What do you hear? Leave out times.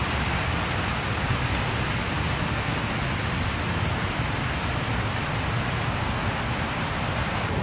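Steady outdoor noise: an even hiss with a fluctuating low rumble.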